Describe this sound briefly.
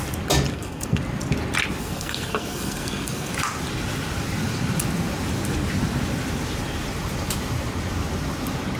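Bamboo skewers being threaded through raw eel fillets on a wooden board.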